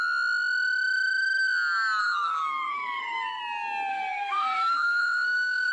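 Sirens of airport crash tenders wailing: the pitch climbs quickly, holds high for about two seconds, then slides slowly down, and the cycle repeats twice. Two sirens sound together, splitting slightly apart in pitch as they fall.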